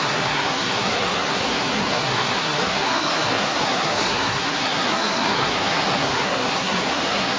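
Steady, even whooshing of the many cooling fans of a room full of GPU cryptocurrency mining rigs running together, with a faint low hum underneath.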